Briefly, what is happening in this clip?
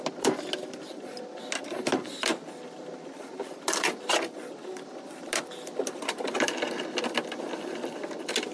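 Irregular metallic clicks and clanks of hand tools (screwdriver, pliers) working on a brass thermostatic expansion valve as it is taken apart, with tools and metal parts knocking on a wooden workbench.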